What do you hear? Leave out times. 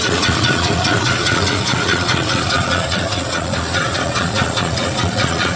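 Small corn puff extruder running steadily while extruding puffed corn, its motor and screw making a continuous mechanical drone with a fast, even pulsing.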